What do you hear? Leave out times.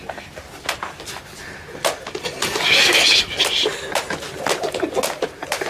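A boxer's jump rope slapping again and again against the floor and a person, with held-in laughter, gasps and hushed voices.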